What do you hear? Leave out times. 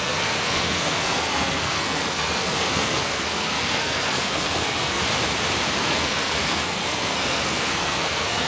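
Creek waterfall pouring down over rocks: a loud, steady rush of falling water with no change.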